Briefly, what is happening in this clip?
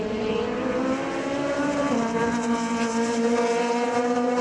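Racing touring-car engines at high revs, the pitch climbing steadily through each gear and dropping sharply at each upshift, several times over.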